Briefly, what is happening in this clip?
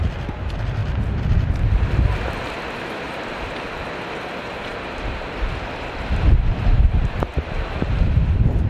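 Steady rain falling on a wet paved walkway and pitch.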